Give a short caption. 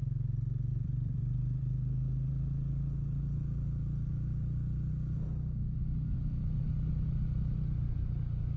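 Motorcycle engine running steadily while riding, heard from on the bike, its note dipping and wavering briefly a few times.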